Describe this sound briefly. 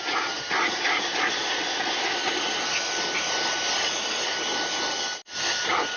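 Cordless mini air gun with a brush nozzle running at high speed.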